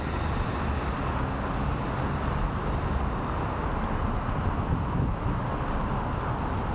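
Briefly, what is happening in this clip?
Steady noise of city road traffic with a gusty low rumble of wind on the microphone.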